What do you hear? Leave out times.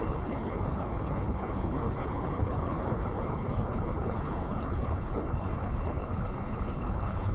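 Loud, steady rumbling street noise beneath Chicago's steel elevated 'L' tracks, with traffic and trains running.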